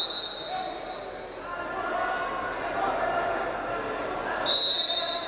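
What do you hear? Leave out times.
Voices and chatter echoing in a large sports hall.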